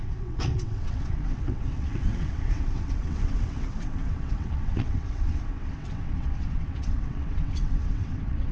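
Uijeongbu light rail train running between stations, heard from inside the car: a steady low rumble of the rubber-tyred VAL train on its guideway, with a few faint steady tones and a few light clicks.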